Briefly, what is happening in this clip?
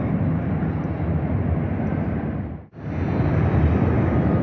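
Low, steady rumble of distant city vehicles.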